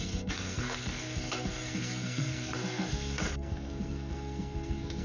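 Coconut frying in oil in a pan, sizzling loudly as it is stirred, with a few sharp knocks of the spatula against the pan. The sizzle drops away suddenly about three and a half seconds in, leaving a quieter hiss.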